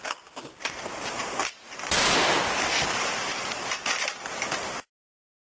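A single loud gunshot about one and a half seconds in, preceded by scuffing footsteps and knocks. The sound cuts off suddenly about four and a half seconds in.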